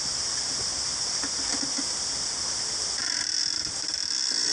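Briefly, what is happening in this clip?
Bamboo culms creaking and groaning as they press and flex against each other in a crowded grove, over a steady high hiss.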